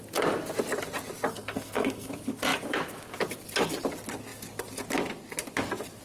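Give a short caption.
Irregular clicks, taps and knocks of gloved hands working aluminum AC condenser lines out of their plastic mounts.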